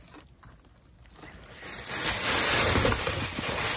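Soft rustling of paper trading cards being handled and leafed through in a stack, starting about one and a half seconds in after a near-quiet moment.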